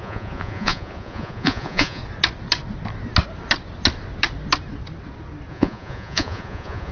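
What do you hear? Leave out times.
Wooden fighting sticks clacking against each other in gatka stick-fight sparring.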